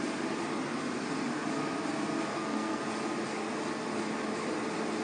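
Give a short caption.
Komori Lithrone LS 529+C five-colour sheet-fed offset press running, a steady mechanical whir with a few faint steady tones through it.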